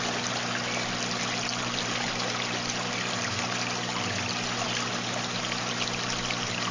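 Aquarium filter water trickling and splashing steadily into the tank, with a steady low hum underneath.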